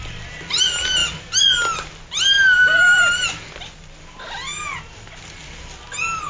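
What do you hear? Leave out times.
A litter of newborn kittens mewing while their mother cat grooms them.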